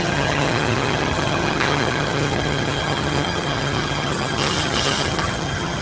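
Steady low hum and rumble inside a PATH PA-5 subway car standing at a station with its doors open.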